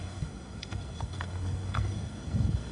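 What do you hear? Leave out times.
Scattered light metallic clicks and taps from a gloved hand working the negative terminal clamp off a car battery post, over a low rumble of handling.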